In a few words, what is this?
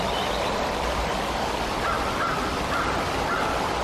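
bird call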